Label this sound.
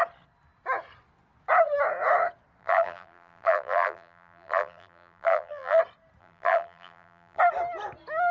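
dog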